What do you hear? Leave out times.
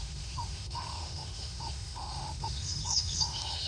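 Natural bush ambience of wild animal calls.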